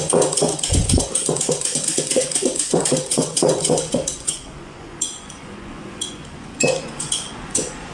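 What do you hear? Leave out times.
A wire whisk beating a thin flour-and-yeast batter in a glass bowl.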